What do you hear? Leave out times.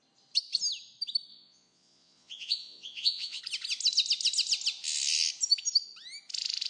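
European goldfinch singing: long phrases of rapid twittering and trills, broken by short pauses, about five phrases in all.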